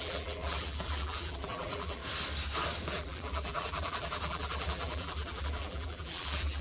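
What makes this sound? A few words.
pencil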